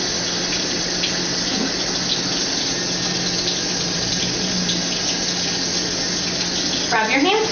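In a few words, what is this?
water tap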